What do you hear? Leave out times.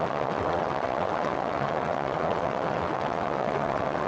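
A creek running over rocks: a steady, unbroken rush of water.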